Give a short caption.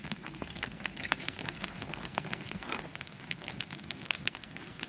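Wood fire crackling and popping, with fresh green conifer branches burning on top: dense, irregular snaps over a steady hiss.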